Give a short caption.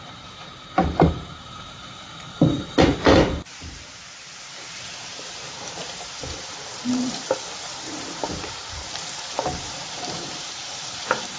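Diced vegetables being scraped with a wooden spatula off a wooden cutting board into a frying pan.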